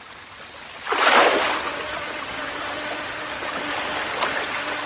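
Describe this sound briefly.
Water splashing and sloshing as a water buffalo wallows in a shallow pool.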